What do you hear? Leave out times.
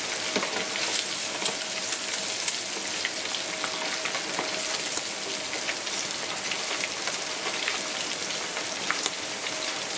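Pork spare ribs deep-frying in a pan of hot oil: a steady, dense sizzle full of small pops and crackles, with a metal spatula stirring through the oil now and then.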